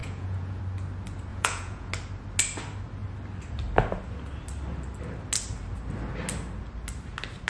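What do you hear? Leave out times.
Sharp, irregular clicks and taps of scissor tips and fingers against the lid of a small metal tin as it is pried at to get it open, about nine clicks in all.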